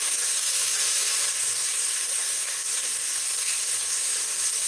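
Chopped red onions sizzling in hot oil with whole spices in a cooking pot, a steady even hiss.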